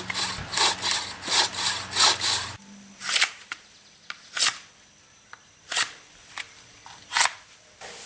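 Bow saw cutting through a log in rasping back-and-forth strokes, about two a second, which stop suddenly about two and a half seconds in. After that a large knife chops into a wooden stick: four sharp strikes about a second and a half apart, with a few lighter taps between.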